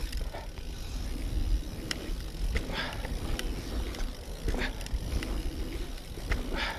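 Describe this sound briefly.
Mountain bike riding over a dirt trail, heard from the handlebar: tyre noise on the dirt with clicks and rattles from the bike.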